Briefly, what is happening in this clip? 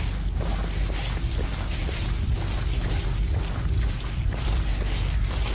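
Footsteps of a person walking a small dog on a concrete sidewalk, over a steady low rumble.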